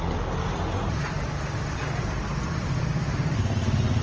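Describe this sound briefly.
Motor vehicle engine running steadily at low speed.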